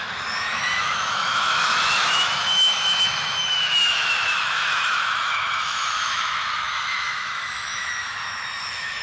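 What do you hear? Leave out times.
Pilatus PC-24's twin Williams FJ44-4A turbofans running on the runway.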